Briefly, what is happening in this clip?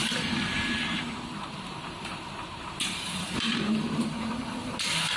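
A belt-type combination weigher running its weigh-and-discharge cycle.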